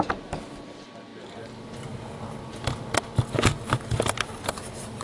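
Scattered clicks, knocks and rustling from handling in and around a Formula 1 car's cockpit as a driver settles in for a seat fit, growing busier in the second half, with faint voices behind.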